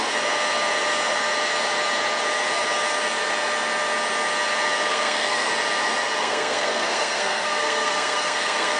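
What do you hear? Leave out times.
Electric heat gun blowing steadily: the rush of hot air with a steady whine from its fan motor, warming an aluminium engine crankcase for thermal expansion before a bearing is fitted.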